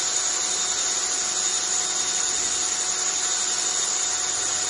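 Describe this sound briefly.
Cordless drill running at a steady speed, spinning a homemade plywood centrifuge rotor: an even motor whine over a steady hiss, with no change in speed.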